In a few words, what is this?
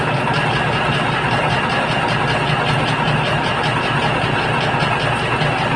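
electric motor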